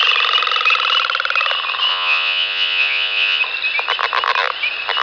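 Northern leopard frog calling. It gives a rattling snore of rapid pulses for about two seconds, then two short runs of chuckling grunts later on, over a steady high-pitched chorus in the background.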